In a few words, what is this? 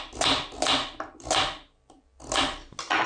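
knife chopping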